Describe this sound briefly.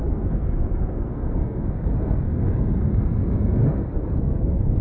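Loud, steady rumble of wind buffeting the microphone and skateboard wheels rolling over a paved path while riding.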